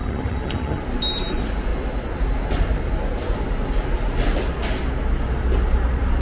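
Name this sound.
vehicle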